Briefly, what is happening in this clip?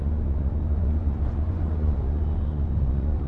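Harbour water lapping and splashing against a stone quay.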